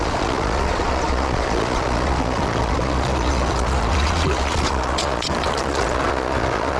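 River water flowing steadily, with a few short sharp clicks a little past the middle.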